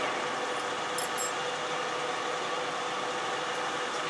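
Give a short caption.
Metal lathe's drive running with a steady mechanical hum.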